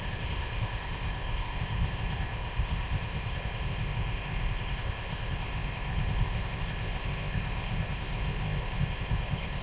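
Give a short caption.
Steady, unchanging engine and airflow noise inside a fighter jet's cockpit in flight.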